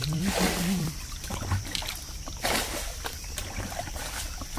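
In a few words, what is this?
water splashing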